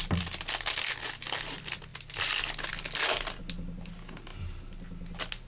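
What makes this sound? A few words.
card wrapper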